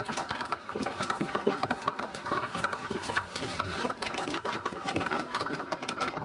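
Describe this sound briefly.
Golf-ball-sized hail pelting down in a dense, continuous clatter of rapid hard impacts.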